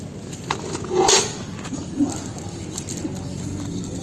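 Fish being picked out of a cast net on dry leaf litter: light rustling with scattered small clicks and taps, and one louder sharp knock about a second in.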